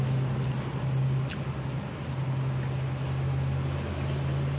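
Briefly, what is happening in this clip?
A steady low mechanical hum, like a motor or fan, runs through the whole stretch and is the loudest thing. Over it come scattered light clicks and eating sounds as noodles are forked from a paper cup straight into the mouth.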